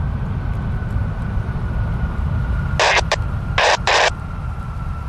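Jet airliner engine noise: a steady low rumble with a high whine that slowly drops in pitch. About two and a half seconds in, an airband scanner radio gives a few short, loud bursts of static as its squelch opens and closes.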